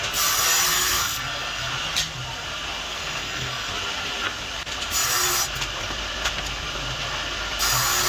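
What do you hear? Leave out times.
A wooden box being sanded by hand with sandpaper.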